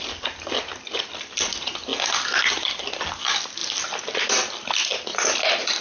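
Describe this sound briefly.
Close-up mouth sounds of two people biting and chewing chicken with potato fufu and ogbono soup: a steady run of small wet clicks and smacks.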